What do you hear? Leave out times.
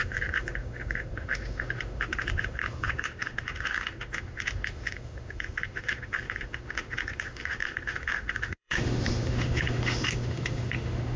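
Two cats crunching dry kibble from a plastic tray: quick runs of fine crunching clicks, with pieces of food rattling against the plastic. The crunching comes in bouts.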